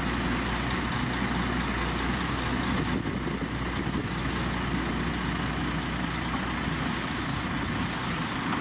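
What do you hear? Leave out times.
Diesel engines of a Hyundai 170W-7A wheeled excavator and a Mercedes-Benz tipper truck running steadily while the excavator loads soil into the truck.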